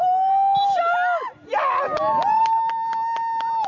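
A spectator's voice in long, loud, drawn-out yells without words: one held for about the first second and a half, and after a short break another held steady from about two seconds in until near the end.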